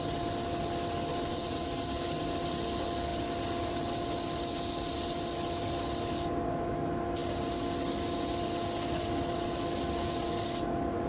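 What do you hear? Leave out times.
End grain of a laburnum log section pressed against a 120-grit sanding disc spinning on a wood lathe at about 1,000 rpm.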